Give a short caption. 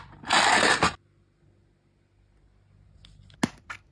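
Hand scooping through a clear plastic tray of small pink balls.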